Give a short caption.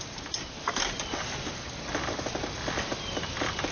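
Scattered metal clicks and clinks of brass line-set fittings and an adjustable wrench being handled.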